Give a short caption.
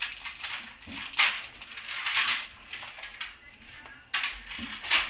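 A small plastic sachet of ground black pepper crinkling and rustling in the fingers as the pepper is shaken out, with a few sharp clicks and taps among the rustling.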